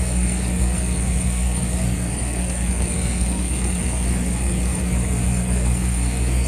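Steady outdoor ambience: a low, even rumble under a constant high-pitched insect drone.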